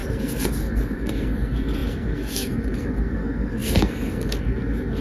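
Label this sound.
trading cards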